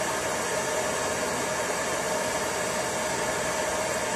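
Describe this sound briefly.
Handheld electric heat gun blowing a steady stream of hot air, a fan hiss with a steady whine, reheating (reflowing) a processor chip on a circuit board.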